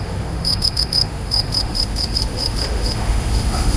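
Male European field cricket (Gryllus campestris) chirping by rubbing its raised forewings together: short, clear, high chirps of three to five pulses each, repeated in quick succession. The chirps grow fainter and more even near the end.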